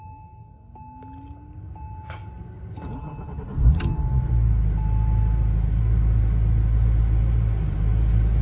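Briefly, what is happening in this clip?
A few clicks and a warning chime beeping repeatedly.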